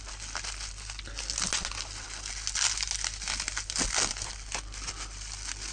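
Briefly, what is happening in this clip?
Plastic bubble wrap crinkling and rustling in the hands as it is unwrapped from a small model part.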